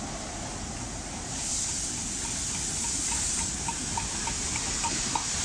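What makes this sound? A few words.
steam locomotive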